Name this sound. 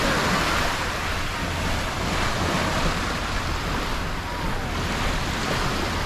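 waves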